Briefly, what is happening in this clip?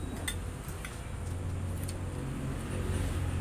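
Fork clinking and scraping on a ceramic plate during eating, several sharp clinks spread out, over low muffled chewing noise.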